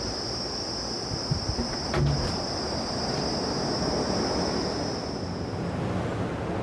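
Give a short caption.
Steady rush of sea surf and breeze.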